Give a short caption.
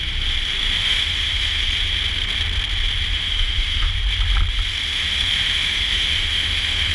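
A 2007 Subaru Legacy GT spec.B setting off and driving hard through an autocross course. From a camera outside the driver's door it is mostly wind and road rush over the car's engine.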